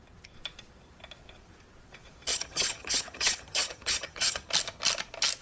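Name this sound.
ratchet wrench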